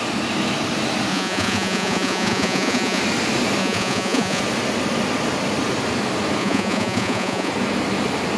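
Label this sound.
machinery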